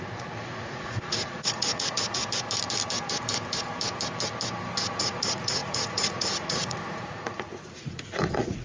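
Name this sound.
drill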